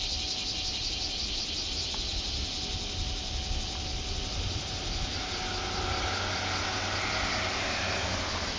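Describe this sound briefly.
Summer insects buzzing steadily in a high, fast-pulsing drone, over a low rumble.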